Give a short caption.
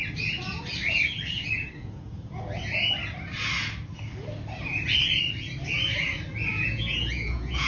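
Many aviary birds chirping: short, high chirps in quick succession, with scattered sharp clicks.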